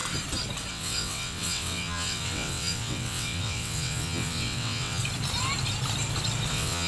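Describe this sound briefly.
Hooves of a horse pulling a passenger carriage, clip-clopping along the road at a steady walk.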